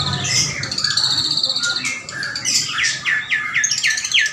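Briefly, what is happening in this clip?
Many caged songbirds and pet parrots chirping, trilling and calling at once, a dense chorus of overlapping high-pitched notes.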